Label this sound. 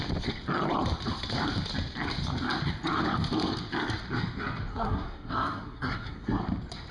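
dog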